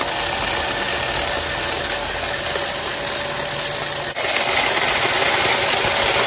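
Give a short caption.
Scan Coin 303 coin counter running, a steady mechanical whir with quarters rattling and clinking as its spinning hopper disc feeds them through to be counted.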